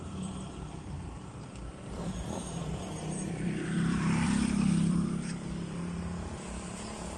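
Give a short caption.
A motor vehicle passing on the road.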